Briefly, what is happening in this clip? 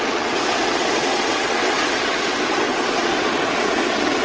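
Harrier GR9A's Rolls-Royce Pegasus vectored-thrust turbofan in the hover: a steady, loud rush of jet noise with faint whining tones that drift slowly up and down in pitch.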